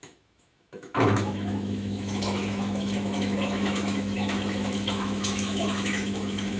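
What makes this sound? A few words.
washing machine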